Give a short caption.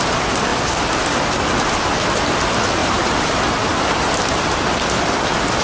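Steady, even hiss-like background noise with faint scattered ticks, unchanging throughout.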